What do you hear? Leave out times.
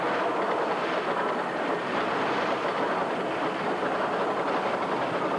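Steel roller coaster train climbing the chain lift hill: a steady, even mechanical rattle of the cars and lift chain on the track.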